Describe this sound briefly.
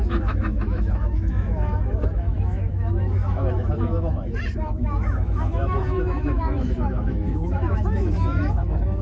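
Several passengers talking at once, overlapping voices, over a steady low rumble from the cable car cabin running down the line.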